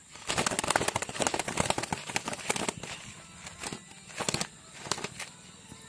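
A freshly slaughtered chicken struggling in its death throes under a man's hands, its wings and feathers scuffing and rustling against a woven plastic sack. There is a dense run of rustling and crackling from about half a second in until about three seconds, then two shorter bursts near the end.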